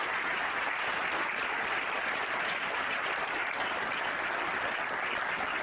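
A large theatre audience of about two hundred applauding steadily: dense, continuous clapping.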